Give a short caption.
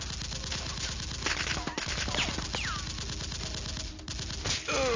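Rapid automatic gunfire, a dense, steady stream of shots with no break.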